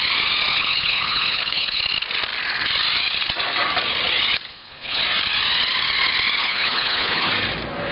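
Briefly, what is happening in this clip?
Small electric motor and gears of a battery-powered toy RC Mini Cooper whining as it drives, the pitch rising and falling over and over as it speeds up and slows down, cutting out briefly a few times.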